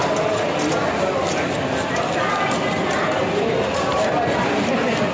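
Hand-held plastic fish scaler scraping the scales off a large whole fish on a wooden chopping block, in quick repeated strokes, with voices in the background.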